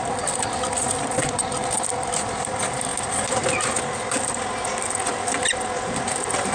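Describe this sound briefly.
Budgerigars in a cage: scattered short clicks and scratchy scrabbling with a few brief high chirps.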